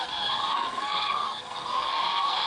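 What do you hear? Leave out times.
A flock of common cranes calling, many trumpeting calls overlapping without a break.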